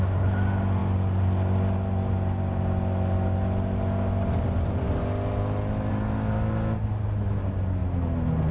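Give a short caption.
Caterham Seven race car's four-cylinder engine under hard acceleration, heard from inside the open cockpit with wind rush.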